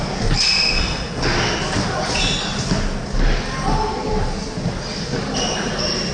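Table tennis balls being struck by bats and bouncing on tables, several rallies at once, heard as sharp clicks. Brief high squeaks and murmured voices come through in the background.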